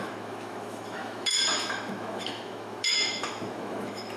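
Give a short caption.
Metal-on-metal clinks from hand tools and steel tooling at a punch press's die set. A few faint clicks come first.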